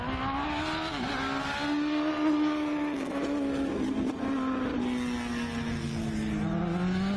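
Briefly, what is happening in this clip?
Single-seater formula race car's engine revving hard through a slalom course, its pitch climbing and dropping again and again as the driver accelerates, brakes and shifts between the cones.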